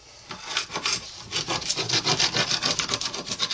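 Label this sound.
hive tool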